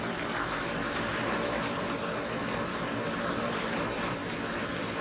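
Electric blower of an inflatable tube man, rated 550 watts, running steadily: a continuous rushing drone of air being forced up into the fabric tube to keep it dancing.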